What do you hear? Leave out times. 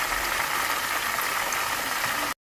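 Whole chicken deep-frying in a pot of hot oil.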